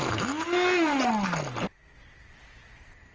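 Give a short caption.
Handheld immersion blender puréeing a pot of cooked red beans, oats and water, run in four pulses: each a steady motor whine that falls in pitch as the motor winds down when released.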